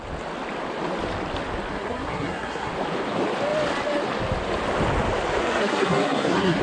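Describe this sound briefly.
Fast river current rushing and splashing around an inflatable kayak as it is paddled down a riffle, with wind buffeting the microphone.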